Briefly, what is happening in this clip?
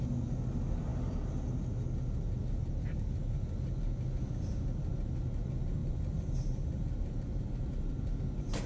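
Diesel shunting locomotive heard from its cab while moving slowly.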